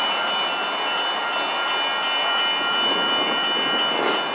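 Sacramento Regional Transit light rail train rolling through a grade crossing: a steady rushing rumble of wheels on rail, with several thin steady high-pitched tones over it, and a brief louder swell near the end.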